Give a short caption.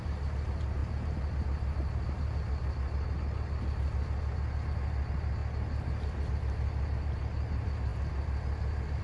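Steady low rumble with a light even hiss above it, with no distinct events.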